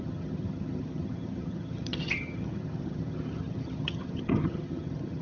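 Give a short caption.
Ingredients being handled and spooned over a steel mixing bowl.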